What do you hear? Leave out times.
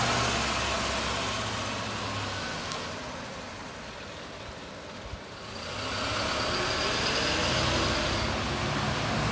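Diesel city buses moving through a bus depot.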